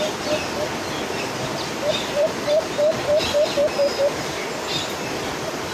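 White-eared brown dove calling: a run of about nine short, rising hoots that come slightly faster as it goes, about two seconds in, after a fainter run of the same notes at the start. Small birds chirp higher up throughout.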